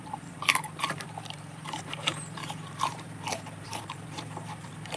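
A person chewing tamarind pulp: irregular short mouth clicks, strongest in a cluster about a second in and fainter after that.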